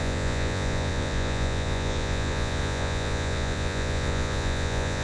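Off-road 4x4's engine running steadily at low revs, holding an even pitch, as the vehicle creeps through deep mud ruts.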